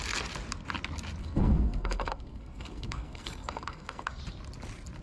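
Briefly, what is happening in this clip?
Cats eating close up, crunching dry kibble and wet food from plastic tubs, heard as many quick, irregular clicks and crackles.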